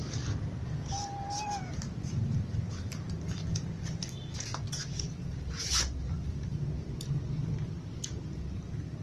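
Cats eating dry kibble, a scatter of short crisp clicks and crunches of pellets and teeth against plastic trays, the sharpest about five and a half seconds in. A brief thin high call sounds about a second in.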